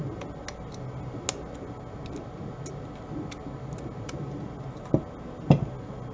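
Small clicks and taps of pliers and 3D-printed plastic parts being handled while pins are pressed in, with two louder knocks about a second apart near the end as parts are set down.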